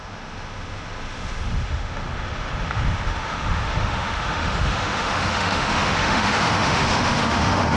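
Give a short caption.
Vehicles passing on a road.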